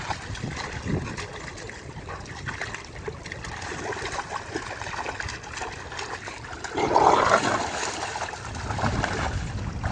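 Two dogs splashing and wading in shallow water as they play, water sloshing and splattering, with a louder stretch about seven seconds in.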